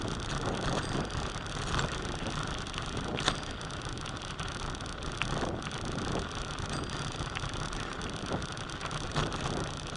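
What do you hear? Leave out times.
Bicycle jolting along a rough dirt track: steady rattling and tyre noise with frequent knocks over the bumps.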